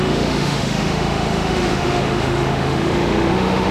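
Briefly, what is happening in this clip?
A rental go-kart's motor running continuously at racing speed, heard from on board, its pitch rising and falling a little through the corners, with a few brief higher-pitched squeals along the way.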